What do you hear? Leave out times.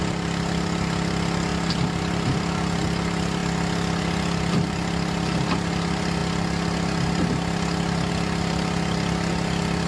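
Fishing boat's engine running steadily, a constant low drone, with faint knocks now and then.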